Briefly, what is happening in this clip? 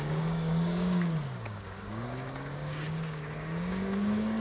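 Toyota Starlet's engine being revved hard as the car is driven in loose sand, its pitch rising and falling over and over as the throttle is worked.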